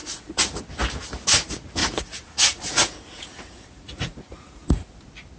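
Light handling noises: scattered soft clicks and rustles, then one sharp knock a little past four and a half seconds in. The box fan is not running.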